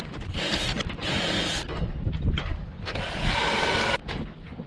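Cordless drill running in about four short bursts, its bit cutting into the gelcoat and fibreglass of a boat deck to chamfer a bolt hole.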